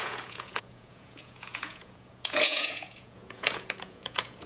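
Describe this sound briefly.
Dry nuts and seeds are poured into a plastic food processor bowl, clattering and rattling.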